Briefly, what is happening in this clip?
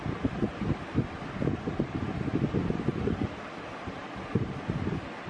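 Steady rushing air noise of a room fan, with irregular low gusts of air buffeting the microphone.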